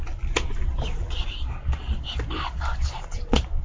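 Whispered voices close to the microphone, with two sharp clicks, one about half a second in and one near the end, over a low steady hum.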